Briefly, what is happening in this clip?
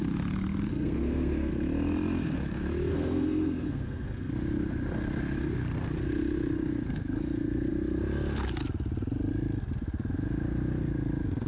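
Dirt bike engine running at low speed on rough wooded singletrack, its pitch rising and falling with the throttle. Frequent knocks and clatter sound throughout.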